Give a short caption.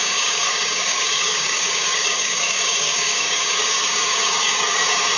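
Large-scale garden-railway freight cars rolling past on the track, a steady mechanical whir and rattle of wheels on rail.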